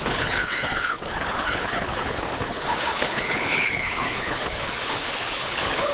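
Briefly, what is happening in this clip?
Wooden roller coaster train running loudly along the track into the station, a steady rumbling clatter.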